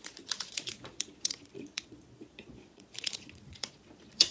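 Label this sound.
candy wrapper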